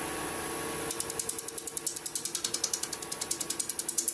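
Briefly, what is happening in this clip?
Wood lathe running with a bowl blank spinning.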